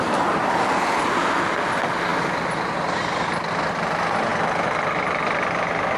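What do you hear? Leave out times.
Steady road traffic noise that swells and fades several times as vehicles pass.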